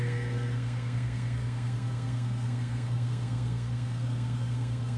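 Steady low hum with a faint hiss, unchanging throughout; the human centrifuge is still at rest and not yet spinning.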